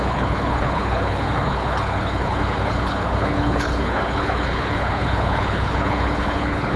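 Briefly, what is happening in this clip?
Steady urban background noise: a constant low hum of distant traffic with no distinct events.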